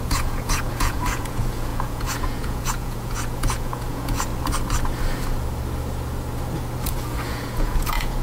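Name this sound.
drawing tablet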